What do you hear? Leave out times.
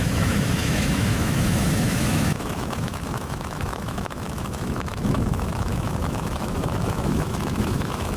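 Heavy storm-swell surf: waves breaking and whitewater rushing, a steady dense rush of noise.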